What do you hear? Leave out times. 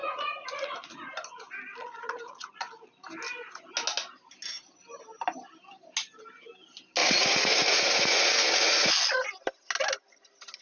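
Electric mixer grinder running in pulses as it grinds dry-roasted whole spices into garam masala powder in a stainless steel jar. It runs in a short burst.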